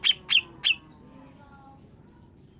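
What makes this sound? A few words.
bulbul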